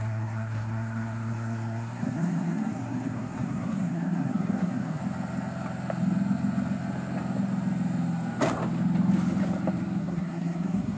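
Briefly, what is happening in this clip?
Pickup truck engine running at low revs under load as the truck crawls over rocks.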